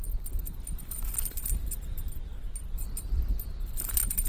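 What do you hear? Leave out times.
Wind buffeting the microphone in a low rumble, over light metallic jingling and clicking from the underspin lure's blade and hook as a freshly landed largemouth bass shakes its head.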